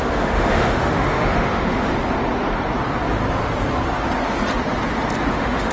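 Steady low outdoor background rumble, with a few faint clicks in the second half.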